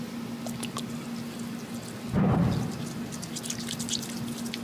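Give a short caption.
Wet squishing of hands pressing into raw egg smeared on a carpet.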